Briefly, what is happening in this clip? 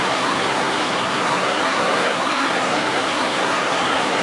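Ship's engine-room machinery noise: a steady, dense roar with faint hum tones running through it, unchanging throughout.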